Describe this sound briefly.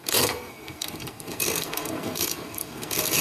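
Facit C1-13 hand-cranked mechanical calculator being worked through a division: the crank is turned in runs of quick mechanical clacks, repeatedly subtracting the divisor.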